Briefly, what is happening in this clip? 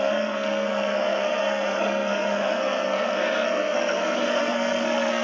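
Vehicle engine running steadily under way, with a sustained whine that sinks slightly in pitch over a dense hiss of road noise.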